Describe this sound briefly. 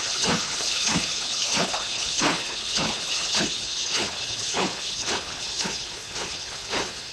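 BR Standard Class 5MT 4-6-0 steam locomotive 73082 starting its train: a steady hiss of steam.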